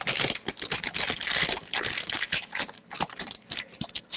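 Rapid crinkling and rustling of hockey trading-card packaging being handled and opened by hand. It is busiest in the first couple of seconds and thins out after.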